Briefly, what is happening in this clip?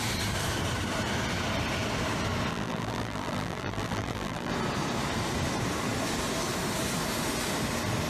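E7 series Shinkansen train pulling into the platform, slowing as it comes in: a steady rolling and running noise from the passing cars.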